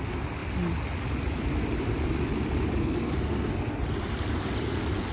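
Steady rushing noise that holds an even level throughout, with no distinct events.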